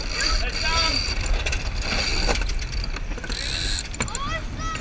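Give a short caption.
Sailboat deck gear being worked: sheet winch ratcheting and lines squeaking through blocks as a sheet is hauled, with short rising-and-falling squeaks scattered through and the jib flapping. Wind buffets the microphone throughout.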